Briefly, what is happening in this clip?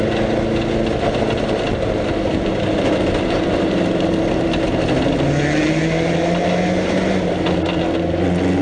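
1937 Riley 12/4 Sprite Special's four-cylinder racing engine under hard acceleration, its pitch climbing in long pulls and dropping sharply at each gear change, several times over.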